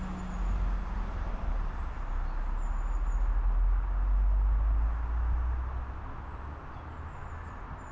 Robin singing near River Rother in Chesterfield
Sound of a Robin singing in a tree near the river Rother in Chesterfield
Derbyshire, UK